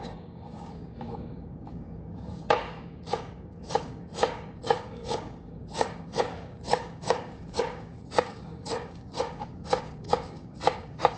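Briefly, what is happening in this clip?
A kitchen knife chopping parsley: a few scattered cuts.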